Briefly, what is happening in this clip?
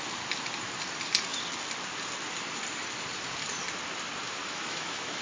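Steady rush of rainwater runoff flowing down after heavy rain, with a few sharp ticks and a faint steady high-pitched tone above it.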